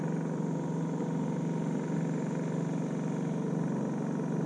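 Small engine on a bowfishing boat running with a steady, even hum.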